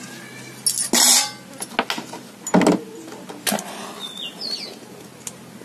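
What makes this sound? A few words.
cooking pan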